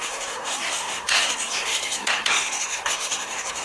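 Chalk writing on a blackboard: a steady scratchy rasp of chalk strokes, with a sharp tap of the chalk about a second in and two more a little past two seconds.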